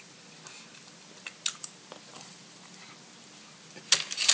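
A person chewing a mouthful of soft berry-and-cream pastry, faint at first, with a few louder wet mouth clicks near the end.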